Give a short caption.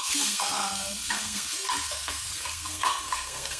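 A mayonnaise-based sauce being mixed by hand in a plastic bowl: a steady wet squishing and scraping, broken by a few sharp knocks.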